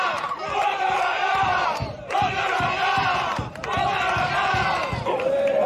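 A group of men shouting and chanting together in celebration, in three loud bursts with short breaks between them, and a run of rhythmic low thumps under the second half.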